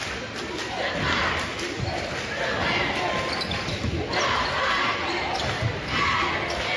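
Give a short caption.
A basketball being dribbled on a hardwood gym floor, irregular knocks amid the ongoing noise of a crowd and shouting voices, echoing in a large gymnasium.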